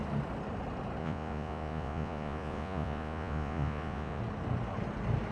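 Steady low rumble of motor vehicle engines, with no distinct events standing out.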